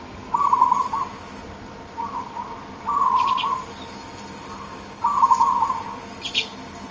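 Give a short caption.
A bird calling over and over.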